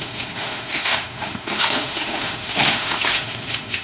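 Hands handling the tubular metal frame and strap of a paramotor cart: a few irregular clicks, knocks and rustles.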